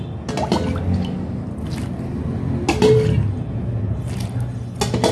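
Hands mixing and squeezing wet, shaggy flour-and-water dough in a metal pot: soft sticky squelching, with a few sharp slaps about a second, three seconds and five seconds in. The warm water is still being worked into the flour, so the dough is not yet smooth.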